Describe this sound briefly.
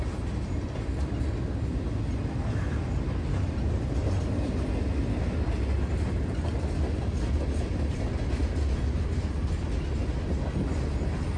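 Norfolk Southern freight train's cars rolling past at close range: a loud, steady rumble of steel wheels on the rails.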